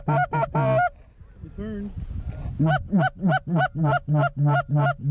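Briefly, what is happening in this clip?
Goose honking.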